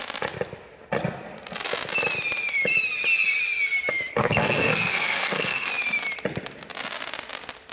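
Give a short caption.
Bright Star Penetrator 800-shot firework barrage cake firing rapidly: a stream of shots with repeated falling whistles and crackling.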